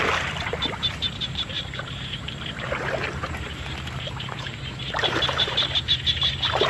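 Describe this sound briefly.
Shallow muddy water splashing and sloshing in bursts as a person wades and gropes with the hands for fish. Behind it runs a rapid pulsing trill that comes and goes, over a steady low hum.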